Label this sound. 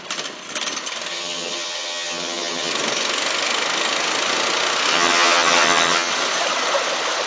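bandsaw mill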